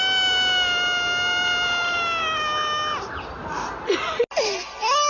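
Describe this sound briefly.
A grey-and-white kitten gives one long, drawn-out meow.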